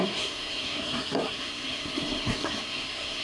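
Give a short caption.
Kitchen knife slicing a bitter gourd into rings on a plastic cutting board.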